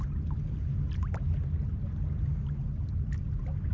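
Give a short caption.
Water lapping and splashing against a fishing kayak's plastic hull over a steady low rumble, with scattered small clicks and drips.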